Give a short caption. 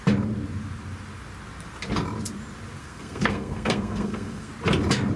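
Irregular metal clanks and knocks of a wrench working on the steel clutch band linkage of a Bucyrus-Erie 15B shovel.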